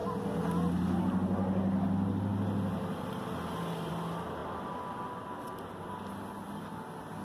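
Street traffic at a city intersection: a vehicle's engine running close by, louder from about a half to two and a half seconds in, then fading under the general traffic noise.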